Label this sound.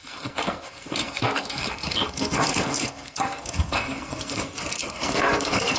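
twigs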